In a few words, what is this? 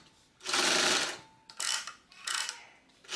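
sewing machine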